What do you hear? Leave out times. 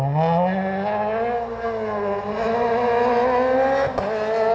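Rally car engine across the valley.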